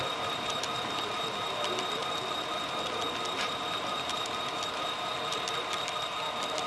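Model freight train of reefer cars rolling past close by: a steady mechanical whir from wheels and motor, with a steady high whine and scattered sharp clicks of wheels over the rail joints.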